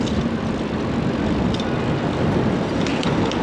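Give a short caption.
Steady rumble of city street traffic heard from a moving bicycle.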